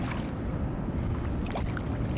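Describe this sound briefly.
A hooked striped bass thrashing at the surface beside the kayak, in several short bursts of splashing, over a steady wind rumble on the microphone.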